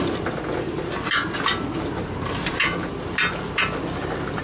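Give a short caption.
A DeWalt reciprocating saw runs steadily as it cuts through an aluminum bike frame tube.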